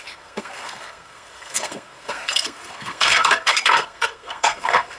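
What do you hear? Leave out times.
A wrench clinking on metal while the mounting bolts of a Delco-Remy starter are tightened.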